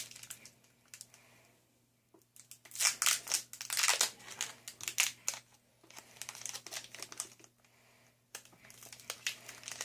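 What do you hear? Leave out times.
Foil Pokémon booster pack wrapper crinkling in irregular bursts as it is handled and pulled open by hand, with two short pauses.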